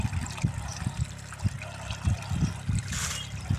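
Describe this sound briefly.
Hands swishing and rubbing pieces of parboiled tripe in a steel bowl of water to wash it clean, the water sloshing and splashing unevenly.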